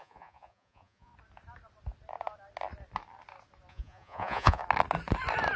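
A live phone-in caller's voice over the telephone line, faint and indistinct at low volume. It grows louder over the last second and a half, with a couple of clicks.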